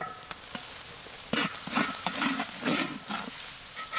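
Curry paste sizzling in hot oil in a large wok, with irregular scrapes and knocks as paste is scraped from a container into the pan. Short high-pitched calls sound near the start and again near the end.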